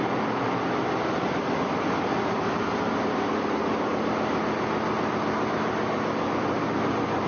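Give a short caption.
Ship's engine-room machinery running.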